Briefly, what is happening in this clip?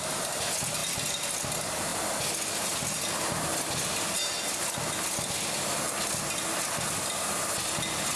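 Step feeder running, its stepping plates lifting screws with nuts from the hopper so the small metal parts clink and rattle steadily against the steel.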